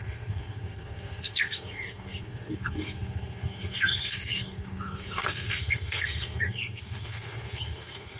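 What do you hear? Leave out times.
Insects in the swamp keep up a steady high-pitched drone, with a few short runs of rapid clicking chirps.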